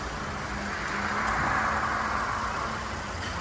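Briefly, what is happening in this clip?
Steady motor-vehicle noise: a car's engine hum and road rumble.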